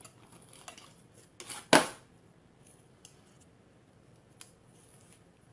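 Dog pawing and nosing at a cardboard box on a glass tabletop: faint scratching and scraping, with one sharp knock about one and a half seconds in.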